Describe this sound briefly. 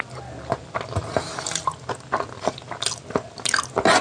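Close-miked chewing and mouth sounds of a man eating rice and curry with his fingers.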